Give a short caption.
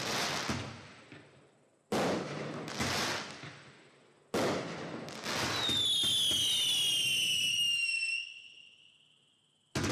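Black Cat Night Howler fireworks cake firing its shots in quick succession, about fifteen in all.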